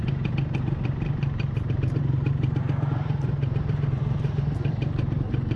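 Small motorcycle engine idling steadily, with light ticking over the top.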